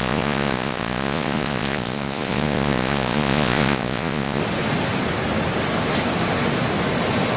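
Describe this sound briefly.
Ocean surf breaking and washing over the boulders of a rock wall, a steady rush with a heavy low rumble, with wind buffeting the microphone.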